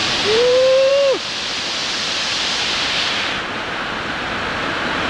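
Water released through opened reservoir floodgates rushing down a concrete spillway chute in a steady roar of noise. About half a second in, a brief pitched whistle-like tone rises slightly, then drops away.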